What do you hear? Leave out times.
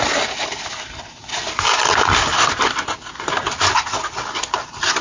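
Small cardboard knife box being closed by hand: the flaps folded and tucked in.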